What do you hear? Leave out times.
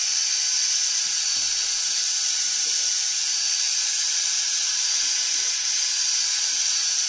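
Electric fishing reel running, a steady high whir with hiss as its spool turns.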